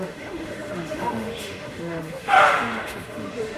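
A dog barks once, loud and short, about two and a half seconds in, over people's low chatter.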